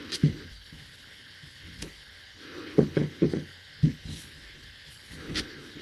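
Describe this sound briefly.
Clear acrylic stamp block tapped on an ink pad and pressed down onto cardstock: a series of soft knocks and taps.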